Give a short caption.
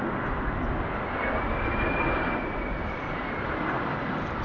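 Airbus A319 jet airliner on final approach.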